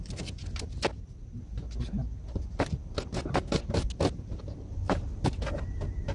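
Kitchen knife cutting an onion on a cutting board: irregular sharp knocks of the blade on the board, the loudest about half a second in.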